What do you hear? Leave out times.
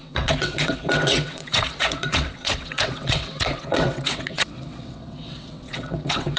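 Wooden pestle knocking in a clay mortar, with a metal spoon scraping and stirring, as chilies, lime and shredded green papaya are pounded and mixed for papaya salad. Knocks come in runs.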